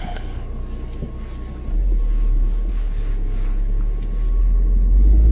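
Deep, steady rumble inside a car's cabin, getting louder about two seconds in, with a faint steady high tone over it that stops near the end.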